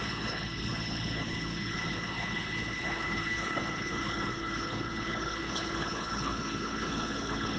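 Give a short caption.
Motor cruiser's engine running steadily under way, a constant drone with a high whine, heard inside the canvas canopy over a hiss of rain and spray on the windows.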